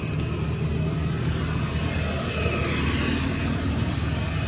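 Steady low engine drone, which swells and brightens around the middle before easing off a little.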